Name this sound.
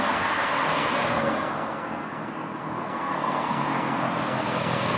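passing cars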